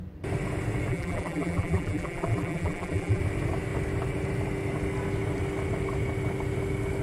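Tomato sauce simmering in a pot of meatballs on a gas stove, bubbling with many small pops over a steady hum. It starts abruptly just after the start and keeps up evenly.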